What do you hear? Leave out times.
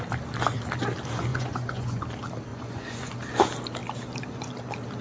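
A boxer mother dog licking and nuzzling her newborn puppies: irregular wet licking and smacking clicks.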